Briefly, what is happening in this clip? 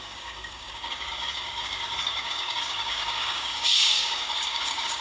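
HO-scale Atlas Dash 8-40CW model locomotive with a freshly fitted motor on a test run: a steady motor and gear whine that rises in pitch as it speeds up and falls again as it slows.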